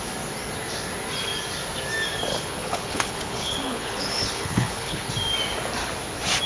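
Garden ambience: short, high bird chirps about once a second over a steady high insect buzz, with a few faint knocks and a brief rustle near the end.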